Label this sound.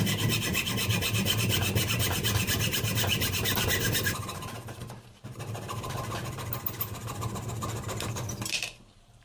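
hand sanding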